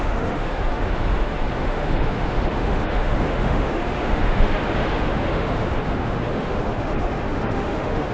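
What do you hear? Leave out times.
Ocean surf washing onto a beach, a steady rushing noise that swells louder several times as waves break. Wind rumble on the microphone in the later part.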